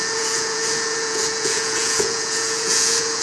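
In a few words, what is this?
vacuum cleaner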